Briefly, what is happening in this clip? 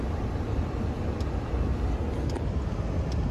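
Steady road and engine noise heard inside a moving car's cabin, heaviest at the low end.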